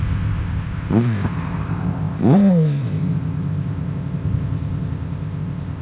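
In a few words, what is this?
motorcycle engine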